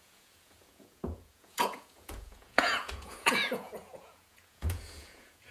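A person coughing repeatedly after downing a shot of tequila too fast, about half a dozen harsh coughs and rasping breaths starting about a second in.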